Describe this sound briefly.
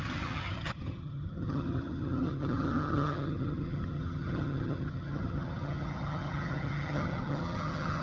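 Racing quad's engine under hard throttle, revving up and easing off over and over.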